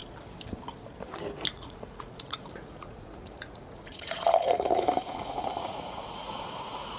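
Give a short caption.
A carbonated soda can cracked open with a couple of sharp clicks.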